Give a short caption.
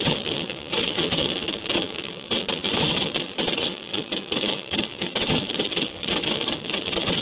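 A fireworks display going off, with many sharp bangs and crackles in quick succession over a steady high whine.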